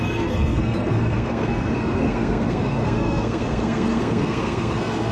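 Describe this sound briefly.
New York City subway train running along the platform close by: a steady, loud rumble and rattle of wheels on rail.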